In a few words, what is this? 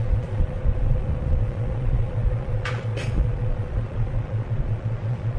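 hand tools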